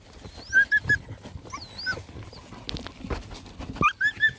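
Hunting dog whining and whimpering in short, high-pitched runs, about a second in and again near the end, with scraping and knocks against rock and wood as it works at quarry hidden in a crevice.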